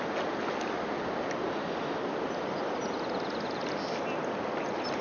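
Steady rushing of flowing river water, with one sharp click near the end.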